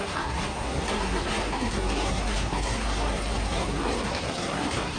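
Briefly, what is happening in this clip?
Rain falling steadily on wet paving, with many small drop ticks.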